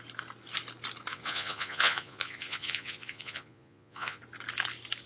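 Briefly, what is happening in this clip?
Sheet of Christmas wrapping paper being crumpled, rustled and folded by hand: a continuous run of crisp crackles and crinkles.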